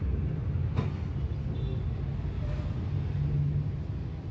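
Train wheels running over a steel girder railway bridge: a loud, steady low rumble with a few sharp metallic clanks, heard from an open coach doorway.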